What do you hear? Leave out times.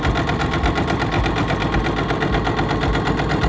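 Domestic electric sewing machine stitching steadily at speed, a rapid, even rattle of the needle mechanism.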